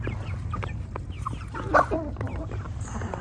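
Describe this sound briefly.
A flock of chickens clucking and calling as they peck at feed.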